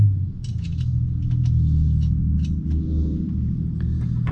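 Small metal clicks and clinks of washers and nuts being handled and fitted onto the cylinder-head studs of a VW Type 1 air-cooled engine: a dozen or so irregular light ticks over a steady low hum.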